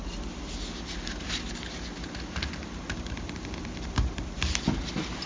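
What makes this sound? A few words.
hand tool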